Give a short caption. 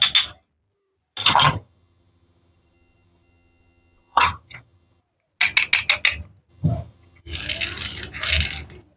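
Toy plastic and wooden fruit pieces being handled: sharp clicks and knocks as halves are fitted together and set down.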